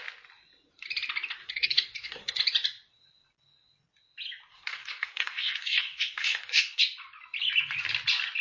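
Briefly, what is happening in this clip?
Budgerigars chattering in long runs of quick, busy chirps with short pauses.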